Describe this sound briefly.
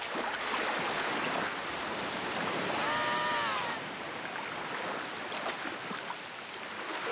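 Emperor penguins sliding on their bellies over snow and ice, a rushing, hissing scrape that swells and fades.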